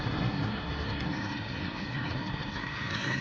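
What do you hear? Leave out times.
Vehicle engine running steadily while driving along a road.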